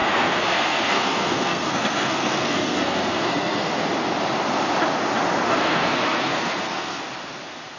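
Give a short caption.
Ocean surf breaking on a sandy beach.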